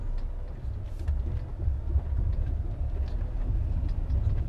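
Heavy goods lorry's diesel engine running with a steady low rumble, heard from inside the cab as the truck drives slowly into floodwater covering the road. A few faint knocks and rattles come through.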